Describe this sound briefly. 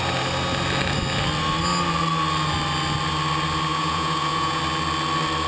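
Quadcopter's electric motors and propellers whining steadily, heard close up from the camera it carries.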